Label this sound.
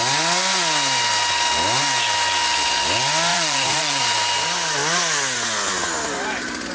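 chainsaw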